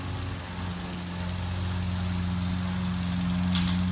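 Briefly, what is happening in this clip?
Jeep Wrangler engine idling steadily, an even low hum.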